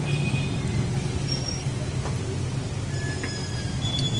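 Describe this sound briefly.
Steady low rumble of street traffic.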